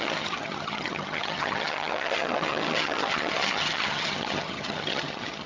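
Shallow seawater splashing and lapping as a steady wash of small splashes, a little louder about two seconds in and fading toward the end.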